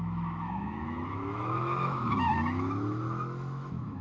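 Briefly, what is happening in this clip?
Pickup truck doing donuts: its engine revs up and down over and over as the rear tyres squeal steadily on the pavement.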